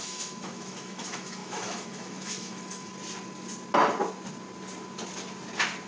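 Grilled cheese sandwiches frying in butter and oil in a pan, a faint sizzle with small crackles. A loud sharp clank with a short ring about three and a half seconds in, and a softer one about five and a half seconds in.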